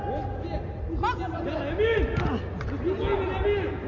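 Raised men's voices calling out and overlapping, the sound of ringside shouting during an amateur boxing bout.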